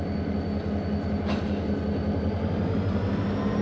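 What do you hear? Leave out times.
Diesel locomotive engine running as the train approaches, growing slowly louder; the lead unit is an EMD GP40-2, with a turbocharged 16-cylinder engine.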